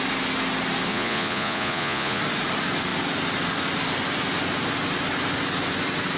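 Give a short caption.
Banana-chip production line machinery running steadily: motors, conveyors and a continuous fryer giving a constant broad hiss over a low hum.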